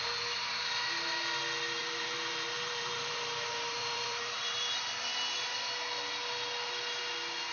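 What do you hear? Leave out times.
DeWalt router spindle on a CNC router running at full speed with a steady high whine, its bit engraving a groove into MDF board.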